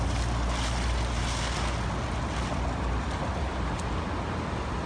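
Steady low wind rumble on the microphone over an even outdoor hiss, with a few faint rustles and a light tick about four seconds in.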